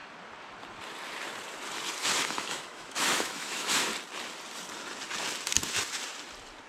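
River water rushing steadily, with a few louder rustling swishes close by in the middle and a couple of sharp clicks about five and a half seconds in.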